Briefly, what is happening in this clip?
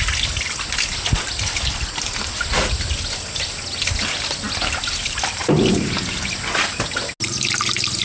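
Water running from an outdoor tap into a plastic basin, with small knocks and splashes of a cloth being washed.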